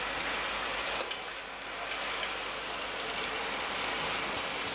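Automatic bottle labeling line running: conveyor and belt drives giving a steady mechanical whirr and rattle, with a few faint clicks.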